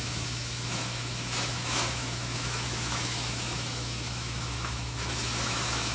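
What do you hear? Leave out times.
Granular cat litter pouring from a bag into a plastic litter box.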